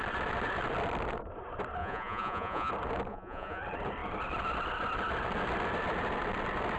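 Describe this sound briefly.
Radio-controlled car's motor heard from a camera riding on the car, loud and close, its whine rising and falling in pitch as the car speeds up and slows. Several times it lets off and the sound dips briefly before picking up again.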